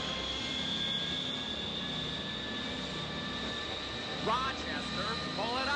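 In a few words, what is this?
aircraft engine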